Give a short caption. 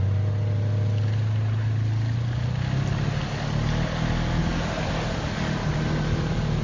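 ATV engine running, its pitch rising and falling as the throttle is opened and eased off.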